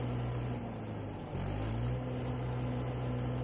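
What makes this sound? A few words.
tractor engine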